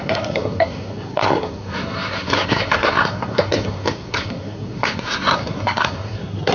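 Clear plastic pen packaging and a pen being handled on a desk: scattered crinkles, taps and clicks, the sharpest click about six and a half seconds in.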